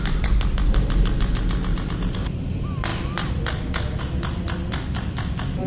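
Rapid light clicks with a slight metallic ring, several a second, as a white Persian cat bats and carries a small toy ball across a tiled floor; they thin out about halfway through and pick up again near the end.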